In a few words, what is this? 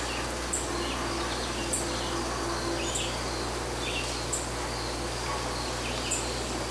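bird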